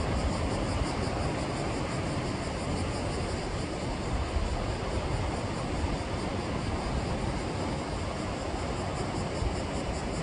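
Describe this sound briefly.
Sea surf washing steadily against the shore, an even noisy roar with a strong low rumble and no separate wave crashes.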